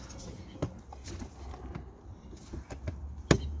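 Rubber air intake pipe being worked and pushed onto the mass airflow sensor housing and plastic airbox: scattered light clicks and knocks of rubber and plastic, with one sharp click about three and a half seconds in as the pipe seats.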